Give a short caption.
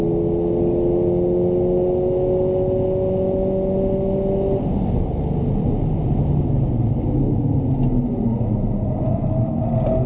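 Mercedes-AMG A 45's turbocharged 2.0-litre four-cylinder at full throttle, heard from inside the cabin.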